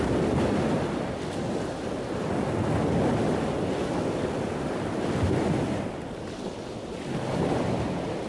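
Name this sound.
wind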